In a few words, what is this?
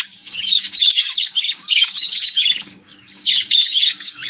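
budgerigar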